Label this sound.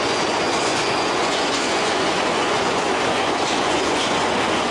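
roller coaster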